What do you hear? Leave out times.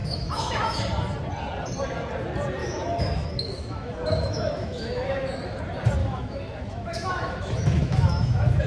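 Volleyball play in a reverberant gym: ball strikes and thuds with players' shouts and calls.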